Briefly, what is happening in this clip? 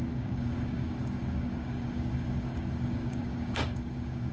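Split logs burning in a wood stove, crackling with scattered sharp pops over a steady low hum.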